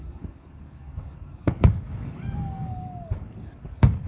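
Aerial fireworks shells bursting: two sharp bangs close together just under two seconds in and another near the end, with a brief high whine between them.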